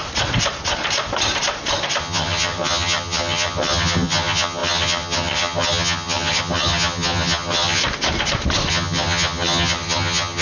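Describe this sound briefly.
Single-cylinder R A Lister stationary engine running steadily.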